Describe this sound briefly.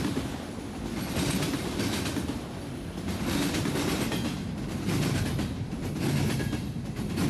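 Freight train cars rolling past at speed.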